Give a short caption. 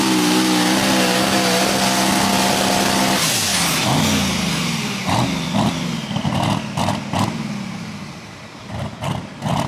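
Twin-turbocharged pulling truck's engine at full throttle hauling a sled.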